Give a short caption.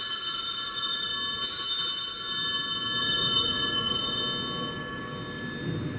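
Church altar bell rung at Mass.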